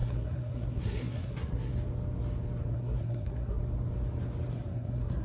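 Room tone: a steady low hum with a few faint, soft rustles.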